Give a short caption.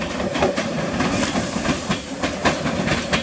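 Mafersa-built CPTM Série 1700 electric train passing close by, its wheels clattering over the rail joints with a steady tone running through the noise.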